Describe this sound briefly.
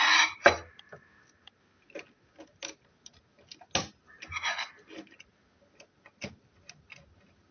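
Small screwdriver and plastic parts of a toy train engine's chassis being handled and unscrewed: irregular light clicks and taps.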